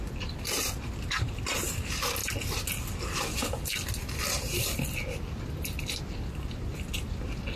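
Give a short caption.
A person eating takeout shrimp lo mein and fried rice.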